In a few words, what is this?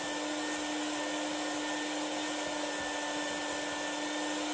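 shop vacuum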